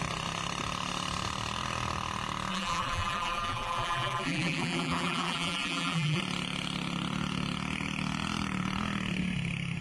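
Motorcycle engine running steadily, its pitch and level stepping up and down a few times as the throttle or gear changes, then fading away near the end.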